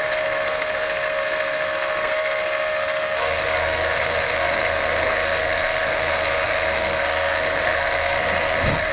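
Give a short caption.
A small electric motor and plastic gears in a Lego rotary snow plow model spin its rotary blades with a steady whirring whine.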